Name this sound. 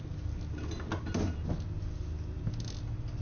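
hair dryer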